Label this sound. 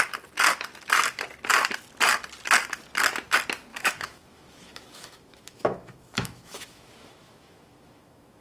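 parchment paper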